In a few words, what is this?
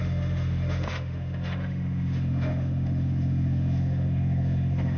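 excavator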